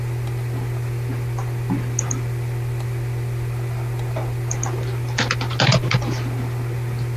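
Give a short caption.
Computer keyboard typing.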